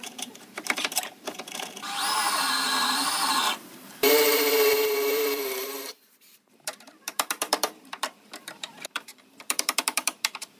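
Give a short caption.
Workshop tool noise on car body metal in short, abruptly changing stretches: power-tool whining that bends up and down, alternating with runs of rapid clicking and rattling.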